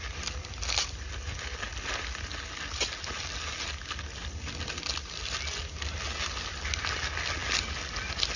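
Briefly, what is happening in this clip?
Plastic snack wrapper crinkling in a macaque's hands, in short irregular rustles and crackles, over a steady low rumble.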